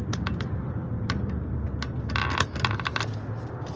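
Irregular small clicks and light clinks from a phone and its mount being handled as the camera is turned around, with a short rattling cluster about two and a half seconds in. Under them runs the low, steady hum of the car cabin.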